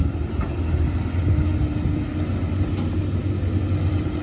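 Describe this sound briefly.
Caterpillar 320C excavators' diesel engines running steadily under digging load, with a few sharp knocks of the working machinery.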